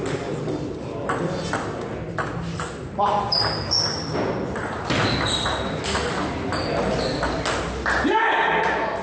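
Table tennis rally: the ball clicks back and forth in quick sharp taps off the bats and the table. Near the end a player lets out a loud shout.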